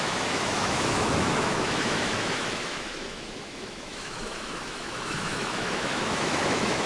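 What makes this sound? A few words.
sea waves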